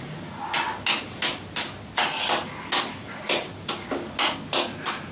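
A toddler clapping his wet, foam-covered hands together: about a dozen quick, uneven claps, starting about half a second in.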